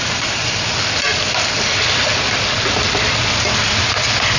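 Chicken pieces and Italian hot sausages sizzling steadily as they brown in oil in a stainless steel sauté pan, with a few sharp clicks of metal tongs against the pan as the sausages are turned.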